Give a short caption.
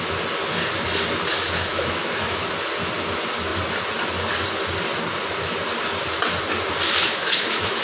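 Steady rushing noise with scattered light knocks and clinks from kitchen work.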